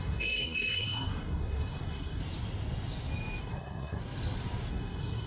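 A vehicle horn tooting twice in quick succession about half a second in, over a steady low rumble of traffic.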